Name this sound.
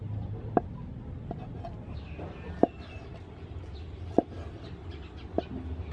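knife chopping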